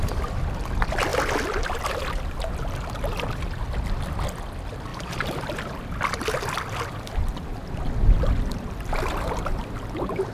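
Ducks diving and paddling close in on the water, with a few splashes and lapping water over a steady low rumble.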